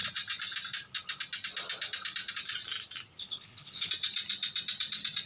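An insect calling with a rapid, even pulsing chirp, about ten pulses a second, that stops for about a second partway through and then resumes, over a steady high-pitched buzz.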